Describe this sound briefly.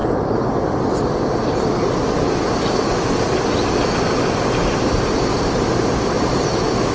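Steady outdoor riverside ambience: an even rush of flowing river water, with a thin, high insect drone over it and a few faint chirps.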